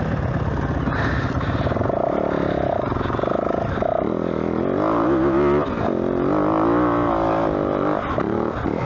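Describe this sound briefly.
Yamaha WR450F single-cylinder four-stroke dirt bike engine running low and steady.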